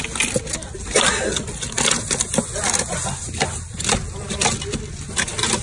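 Store background: a steady low hum with many short, sharp clicks and knocks scattered through it, and faint voices.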